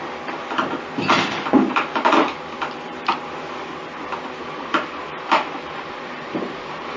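Screws being driven with a hand screwdriver into a convector heater's perforated metal grille housing: a quick cluster of clicks and scrapes about a second in, then a few single clicks, over a steady low hiss.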